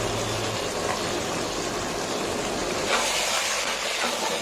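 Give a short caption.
Curry simmering and sizzling in a cast-iron pot, a steady hiss.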